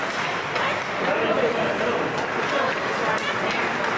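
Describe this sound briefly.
Ice hockey game in an arena: overlapping shouts and calls from players and spectators, with knocks of sticks and puck on the ice and boards.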